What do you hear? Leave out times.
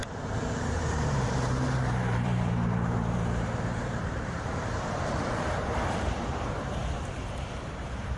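Steady rushing traffic noise from the road and railway along the causeway.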